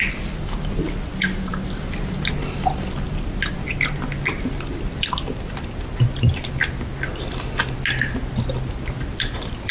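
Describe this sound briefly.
A person chewing raw salmon sashimi close to the microphone, with irregular sharp mouth clicks scattered throughout.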